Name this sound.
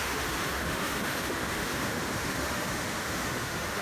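ocean surf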